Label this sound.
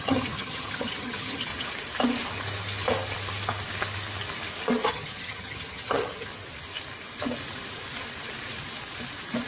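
frying onions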